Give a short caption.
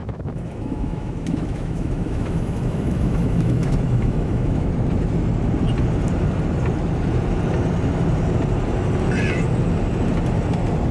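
Car driving at speed.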